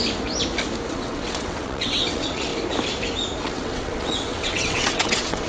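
Wild woodland birds calling: short, high, downward-slurred notes, three in quick succession at the start and more scattered through the rest, over a steady rustling noise, with a few sharp clicks a little after four and a half seconds in.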